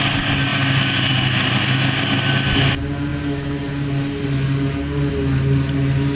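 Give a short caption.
John Deere self-propelled forage harvester and the tractor beside it running steadily while chopping grass, a loud engine drone under a dense hiss of crop being cut and blown.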